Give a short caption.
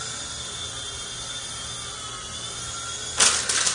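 Blackspyder XT micro RC helicopter's small electric motors and rotors spinning up and running, a steady high-pitched whine that wavers a little in pitch and level.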